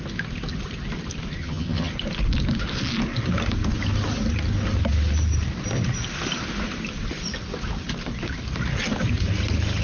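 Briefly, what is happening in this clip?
Small river boat drifting in light rain: water lapping and trickling about the hull, scattered raindrop ticks, and a few low dull thumps.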